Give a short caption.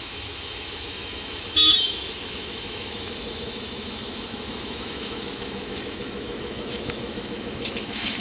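Sri Lanka Railway M10A diesel locomotive approaching, its engine and wheels getting steadily louder as it nears.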